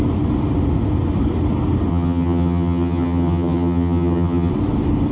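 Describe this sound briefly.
Airbus A320 cabin noise during descent, heard from a window seat over the wing: the steady rush of the jet engines and airflow, with a steady low hum running underneath.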